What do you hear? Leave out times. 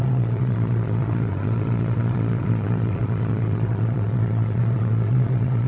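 Haier top-load washing machine running with a steady mechanical hum.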